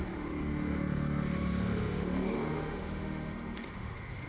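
A motor vehicle's engine passing close by: it grows louder, rises in pitch as it speeds up about two seconds in, then fades away.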